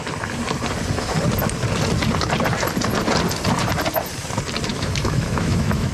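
Nordest Bardino steel hardtail mountain bike rolling fast down a dirt trail: tyres rumbling over ground and stones, with a dense irregular clatter of knocks and rattles from the unsuspended bike.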